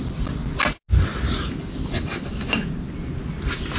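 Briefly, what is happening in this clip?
A few faint, scattered sharp clicks and light metal taps as a VW Type 1 engine's finned cylinder barrel is handled and seated on its studs.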